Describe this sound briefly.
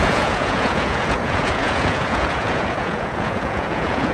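Wind rushing and buffeting over the microphone of a moving motorbike, mixed with the bike's riding noise.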